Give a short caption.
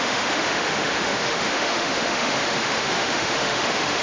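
Rushing, falling water: a loud, unbroken rush with no distinct splashes or changes.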